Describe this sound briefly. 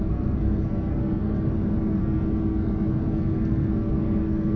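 Cabin noise of a KiHa 283 series diesel railcar running at speed: a steady drone of its diesel engine and running gear, with a constant humming tone over rumbling rolling noise.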